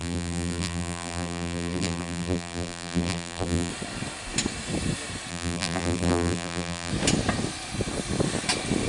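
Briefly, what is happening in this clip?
GWR 2800 class 2-8-0 steam locomotive No. 2857 moving slowly.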